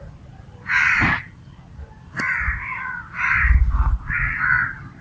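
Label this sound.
bird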